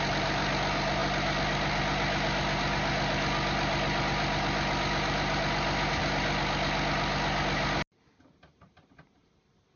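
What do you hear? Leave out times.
A large V-type diesel engine runs steadily and loudly.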